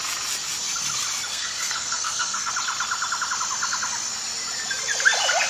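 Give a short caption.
Forest ambience of birds and insects.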